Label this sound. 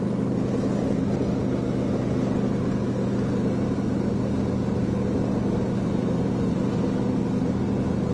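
riding mower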